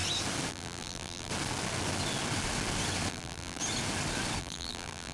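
Small birds chirping in short, high calls every second or so over a steady hiss, with a single low thump near the end.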